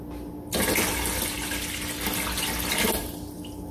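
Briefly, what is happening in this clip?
Cold water poured from a plastic measuring jug into a stainless steel steamer pot, splashing and gurgling.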